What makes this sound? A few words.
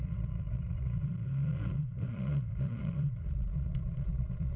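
motorcycle engine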